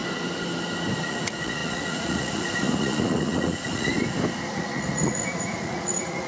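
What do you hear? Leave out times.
London Overground class 710 electric multiple unit running into the platform: steady electric traction whine over wheel and track rumble, getting louder as the train comes alongside.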